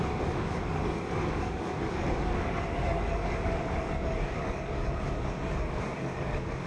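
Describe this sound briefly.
Tanimachi Line subway car 22659, a Hitachi GTO-inverter train, running on the line, heard from inside the car: a loud, steady rumble of wheels and running gear. Over it a whine slowly falls in pitch.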